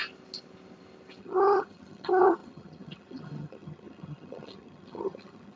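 Two short cat meows, about one and a half and two and a half seconds in, with a few faint shuffling sounds in between.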